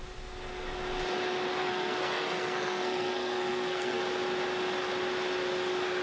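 Veneer dryer line running: a steady machinery noise from its circulating fans and roller conveyors, with a steady humming tone. The sound shifts character about half a second in, and the hum stops just before the end.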